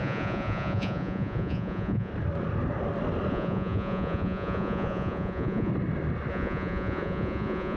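Yamaha Aerox scooter's engine running steadily under way, with wind rushing over the rider's microphone. Two brief ticks at about one and two seconds in.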